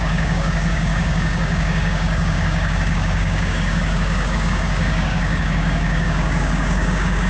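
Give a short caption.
A Hummer H1's engine idling steadily, an even low running sound that holds without revs or changes.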